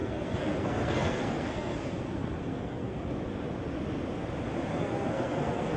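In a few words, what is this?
ocean waves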